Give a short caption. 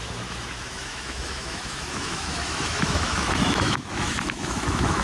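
Car on the move.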